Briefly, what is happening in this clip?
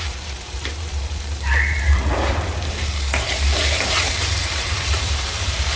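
A spoon stirring a tomato-and-spice masala in a pan on the stove: scattered clicks of the spoon against the pan.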